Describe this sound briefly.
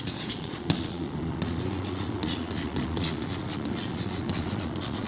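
Chalk writing on a chalkboard: a run of quick scratchy strokes with a few sharper taps as the chalk meets the board.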